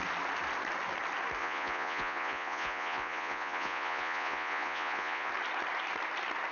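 Studio audience applauding, with single claps close by standing out sharply from the general applause.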